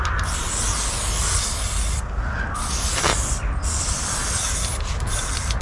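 Aerosol spray paint can spraying in long bursts with short breaks between.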